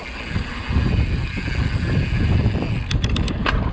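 Wind buffeting the camera microphone over the rumble of a mountain bike rolling along a dirt trail. A quick run of sharp clicks comes about three seconds in.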